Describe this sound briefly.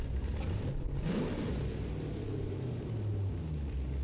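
Chevrolet LS3 6.2-litre V8 running on its first start, through stainless steel headers and a temporarily connected silencer box.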